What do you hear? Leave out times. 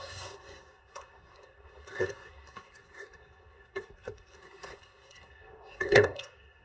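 A wooden poker scraping and knocking a metal plate over the ash in a clay tandoor.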